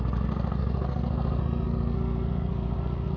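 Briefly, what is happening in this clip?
Vincent 1000cc V-twin motorcycle engine with an open straight-through exhaust, running under way with its chokes turned off.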